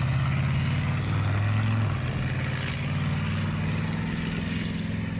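Car engine running steadily close by, with its pitch settling slightly lower about two seconds in.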